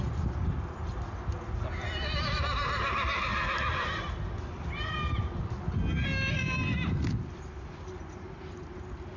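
A yearling horse whinnying: one long, quavering whinny about two seconds in, then two shorter calls. A low rumbling noise runs underneath until the sound drops away about two seconds before the end.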